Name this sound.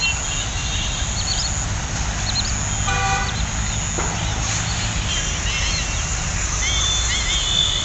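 vehicle horn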